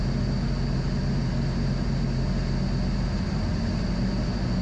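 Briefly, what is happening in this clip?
Super Petrel LS amphibian's engine and pusher propeller running in flight, with heavy wind rush over the wing-mounted camera.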